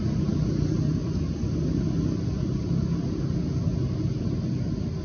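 Steady low rumble of outdoor background noise, with a constant high hiss above it.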